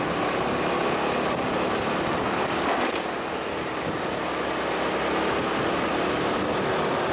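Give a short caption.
Steady rushing wind noise on the microphone over a heavy vehicle's engine running.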